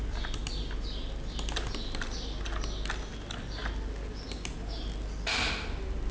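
Irregular computer keyboard and mouse clicks as shortcuts are pressed and the mouse is clicked, with faint short high chirps behind them. A short noisy burst about five seconds in is the loudest sound.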